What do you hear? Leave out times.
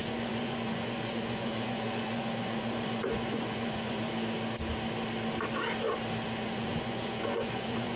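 A knife cutting oranges on a cutting board: a few soft taps and scrapes scattered through, over a steady electrical hum.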